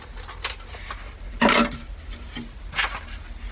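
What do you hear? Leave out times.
Scissors snipping through paper in short, irregular cuts, trimming the excess off the edges of a paper book jacket.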